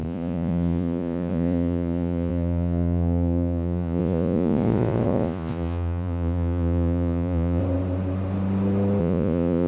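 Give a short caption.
VW Golf Mk1's 1.8 16V inline-four on twin Weber carburettors and a Supersprint exhaust, driving: the engine note falls briefly.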